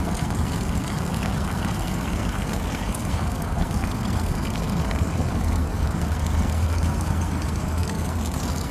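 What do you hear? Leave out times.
Water from a garden hose spraying and splashing steadily onto freshly planted soil, watering in transplanted seedlings.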